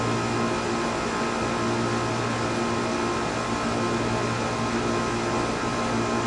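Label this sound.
hum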